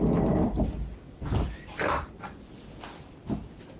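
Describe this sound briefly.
Handling noise as another weight is set onto the loaded MDF bridge: several soft knocks and rustles.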